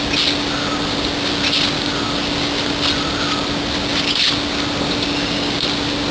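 Slow footsteps scuffing on gritty earth, about one every second and a half, the fourth the loudest, over a steady low hum and hiss.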